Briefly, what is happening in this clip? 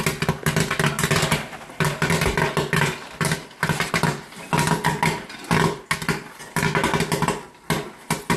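Popcorn kernels popping fast and irregularly in the kettle of a Great Northern GNP-800 popcorn machine, over the steady hum of the kettle's stirrer motor. The batch is nearly done: the popping has begun to slow and the kettle heat has just been switched off.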